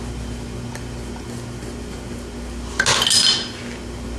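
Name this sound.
metal tool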